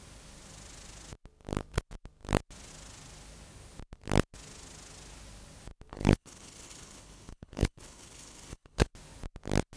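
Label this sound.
tape noise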